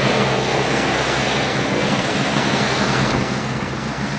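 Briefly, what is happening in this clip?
Helicopter hovering.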